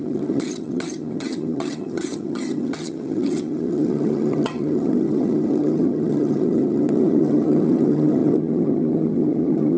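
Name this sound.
wire brush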